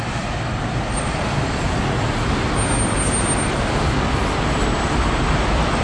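Steady hum of city traffic rising from the streets far below, getting slightly louder as the balcony is reached.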